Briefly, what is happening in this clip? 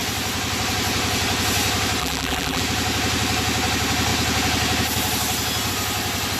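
Band sawmill running steadily while its blade rips a plank lengthwise into a thinner board.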